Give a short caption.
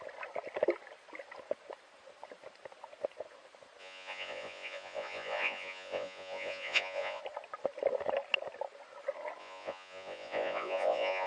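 Muffled water sound picked up by a camera held underwater: faint gurgling and a low hum, with scattered small clicks and knocks.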